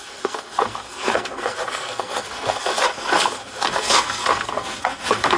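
A chipboard folio album and cardstock being handled on a cutting mat: scattered light taps and soft rustles of paper and plastic sleeves, a little busier near the end.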